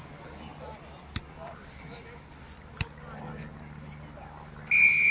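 Referee's whistle blown once near the end, a single shrill steady blast lasting under a second before trailing off, over faint field noise with a few sharp knocks.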